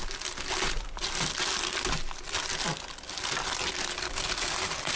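A clear polyethylene plastic bag crinkling and crackling irregularly as it is handled and pulled open.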